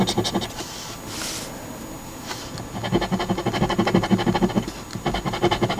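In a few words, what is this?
scratch ticket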